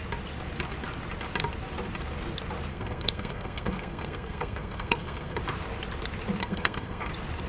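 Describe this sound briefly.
Soft rain falling on window glass and into an empty bucket, with many separate drop ticks over a low, steady city hum of distant traffic.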